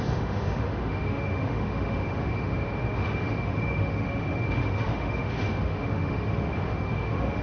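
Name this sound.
rack oven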